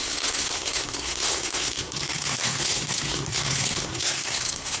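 Plastic packaging crinkling irregularly as hands handle a clear bag of diamond-painting drill packets.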